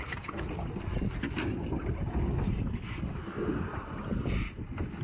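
Wind buffeting the microphone on an open boat, a steady low rumble, with a few light taps and knocks scattered through it.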